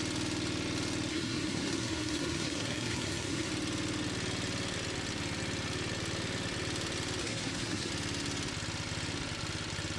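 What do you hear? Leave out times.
Suzuki engine of an old Toro lawn mower running while its carburetor idle and air-fuel mixture screws are adjusted by hand.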